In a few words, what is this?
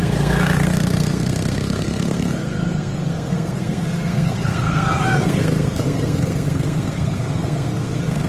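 race car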